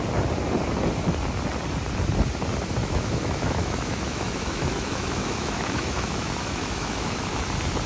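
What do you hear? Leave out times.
Wind blowing across the microphone, a steady rushing noise that swells in gusts, over choppy reservoir water lapping against the dam wall.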